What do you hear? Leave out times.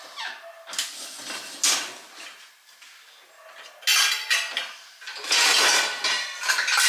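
Stainless steel bowls, plates and lids clattering and clinking against each other and the dishwasher's wire racks as they are handled, in several bursts.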